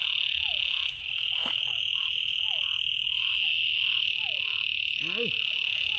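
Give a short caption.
A dense chorus of frogs calling from rain-flooded ground.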